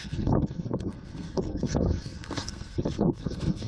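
Footsteps on dirt and concrete: a handful of uneven steps, with the scuffs and crunches of someone walking.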